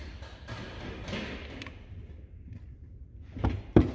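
Hand-pumped hydraulic hose crimper being worked as it squeezes a collar onto an air brake hose fitting: faint mechanical clicks and handling noise, with a sharper click near the end.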